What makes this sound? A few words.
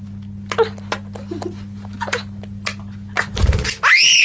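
child laughter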